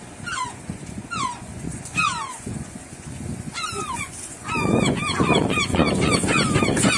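Gulls calling with short downward-sliding cries, one every second or so. About four and a half seconds in, more gulls join and the cries crowd together and overlap over a louder rushing noise.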